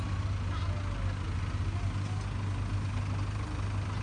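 Diesel engine of a Case backhoe loader running steadily with a deep, low hum.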